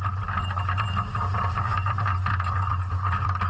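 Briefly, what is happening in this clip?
Scallop dredge being towed along the seabed, heard from on the dredge underwater: a steady low drone with constant small clicks and knocks as the dredge's twine top and steel ring bag drag over the bottom.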